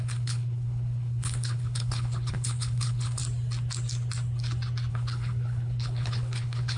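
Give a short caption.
Two guinea pigs chewing and crunching tong ho (garland chrysanthemum) stems: a dense run of crisp, rapid nibbling clicks with a few sharper crunches. A steady low hum runs underneath.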